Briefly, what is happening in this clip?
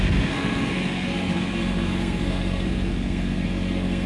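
Compact farm tractor's engine running steadily as the tractor drives past.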